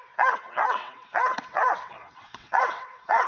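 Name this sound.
dog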